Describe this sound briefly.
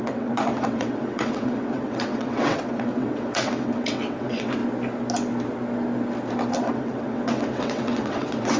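A cordless drill-driver runs in two short bursts, backing screws out of a laptop's plastic bottom case.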